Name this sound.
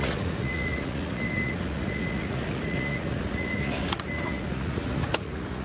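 reversing alarm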